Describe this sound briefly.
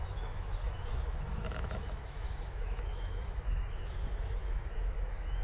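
Small birds chirping and singing in short, quick notes and falling whistles, over a steady low rumble of wind on the microphone.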